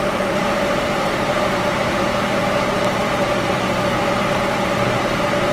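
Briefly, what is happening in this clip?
A cup turner's small electric motor running steadily: an even low hum with a few steady tones.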